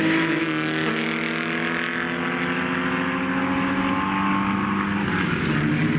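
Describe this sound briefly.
Racing car engines accelerating hard and shifting through the gears, their pitch climbing and dropping back at each shift, several cars heard at once.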